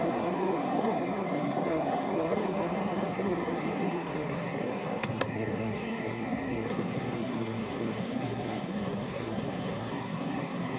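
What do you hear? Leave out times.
Kirby Sentria II upright vacuum cleaner running steadily over carpet, picking up dirt, sand and cat hair.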